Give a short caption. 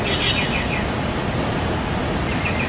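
Outdoor ambience: a steady low background hiss, with small birds chirping in about five short, rapid trills spread across it.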